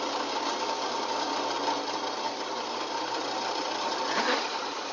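Drill press spinning a hole saw through 3/8-inch meranti plywood, cutting round blanks: a steady whine with the rasp of the saw teeth in the wood.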